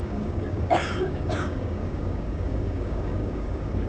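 A person coughs twice in quick succession about a second in, over the steady low rumble of the tour boat's engine.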